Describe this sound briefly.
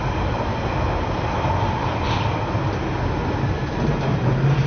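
London Underground 1992 stock train running through a tube tunnel, heard from inside the carriage.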